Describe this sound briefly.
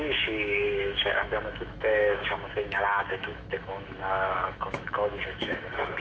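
A person talking over a telephone line.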